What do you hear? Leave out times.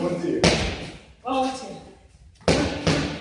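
Punches and kicks striking focus mitts: sharp smacks coming in quick bursts of several strikes at a time, with short pauses between combinations.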